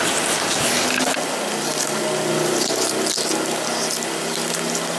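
Small slimy jelly squishy ball squeezed and rolled between fingers, giving a few faint wet, sticky clicks and squelches over a faint steady background.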